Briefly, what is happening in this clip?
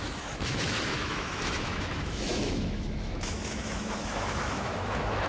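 Heavy weapons fire: loud, continuous booming blasts with deep rumble.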